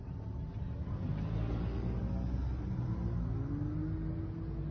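Side-by-side off-road vehicle engines running as a line of UTVs drives past, with one engine's pitch rising slowly and steadily as it speeds up.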